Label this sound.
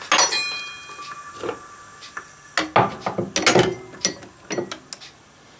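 espresso machine steam wand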